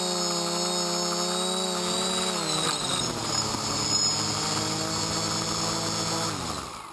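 DJI F450 quadcopter's electric motors and propellers buzzing steadily, heard close up from the frame-mounted GoPro. The pitch drops about two and a half seconds in as it lands on the path. It runs lower for a few seconds, then spools down and stops near the end.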